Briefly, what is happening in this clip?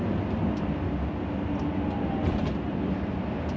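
Truck cab interior noise while driving: a steady drone of the engine and road noise with a low hum.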